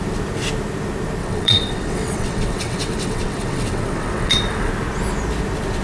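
Two light glassy clinks almost three seconds apart, each with a short ring and a faint high squeak after it: a small paintbrush tapped against the rim of a glass water pot while it is being loaded for ink washes, over faint room tone.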